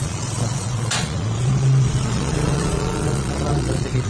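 A steady low engine hum, with a single sharp knock about a second in.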